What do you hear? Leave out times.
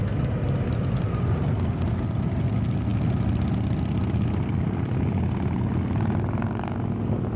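Cruiser motorcycle engine running steadily at road speed, heard from the rider's own bike, with wind rushing over the microphone.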